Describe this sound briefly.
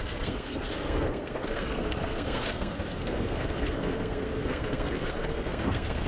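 Wind buffeting the camera microphone and tyres rumbling over a trail as a mountain bike is ridden at speed, with scattered knocks and rattles from the bike.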